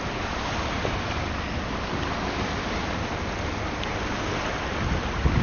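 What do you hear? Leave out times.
Steady rushing of water and wind as a sailboat moves through harbour water. Wind buffets the microphone harder.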